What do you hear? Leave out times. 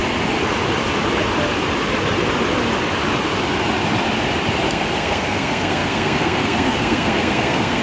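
Rushing water, a steady unbroken rush with no change through the whole stretch.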